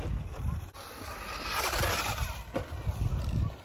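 Electric radio-controlled buggy running on a dirt track: motor and tyre noise swell as it passes about two seconds in, with one sharp knock near the three-second mark, over gusty wind rumble on the microphone.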